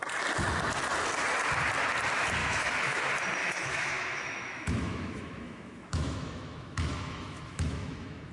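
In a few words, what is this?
basketball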